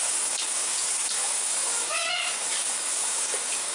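A parrot gives one short call about two seconds in, over the steady hiss of misting nozzles spraying water.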